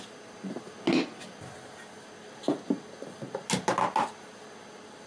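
Snap-lock lid of a plastic storage container being unclipped and lifted off: a few sharp plastic clicks and knocks, the loudest about a second in, then a quick run of clicks about three and a half seconds in.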